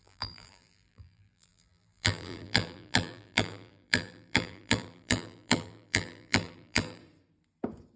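Hammer blows on a metal mandrel, driving rotary lip seals home into a tractor PTO nose casting. A single knock about half a second in, then a run of about a dozen evenly paced blows, two to three a second, and one last blow near the end.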